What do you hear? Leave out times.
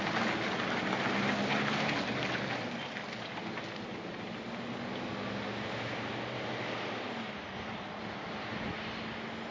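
Kenworth K200 cabover prime mover pulling a curtainsider trailer away from a standstill.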